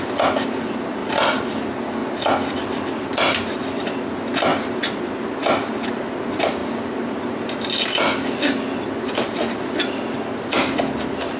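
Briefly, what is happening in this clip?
Kitchen knife chopping red bell pepper on a cutting board.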